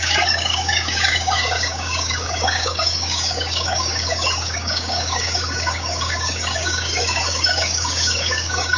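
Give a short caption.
Truck-mounted borewell drilling rig running as it drills, a steady low drone under the splashing of muddy flush water pouring out of the borehole.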